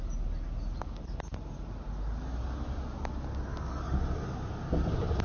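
Road and engine noise inside the cabin of a moving car: a steady low rumble with a few light clicks, and a sharp knock just before the end.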